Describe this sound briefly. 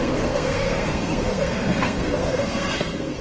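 Freight train cars rolling past on steel rails, wheels clicking over the rail joints with a faint steady ring of wheel on rail.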